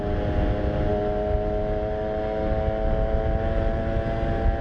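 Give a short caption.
Yamaha SS110 motorcycle engine running steadily under throttle while riding, its note rising slightly.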